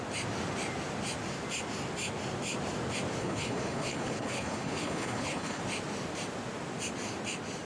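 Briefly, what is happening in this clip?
Breath of fire.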